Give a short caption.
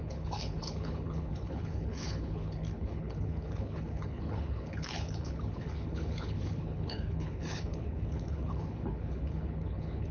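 Gol gappa (pani puri) being eaten: crisp hollow puris cracked open and bitten, with scattered short crunches and chewing at irregular moments. A steady low hum runs underneath.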